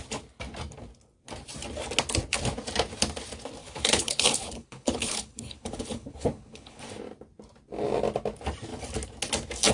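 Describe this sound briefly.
Hands working at plastic and cardboard toy packaging, making a run of irregular small clicks, taps and rustles.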